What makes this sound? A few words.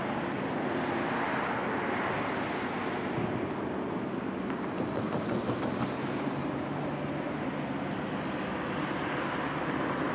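train horn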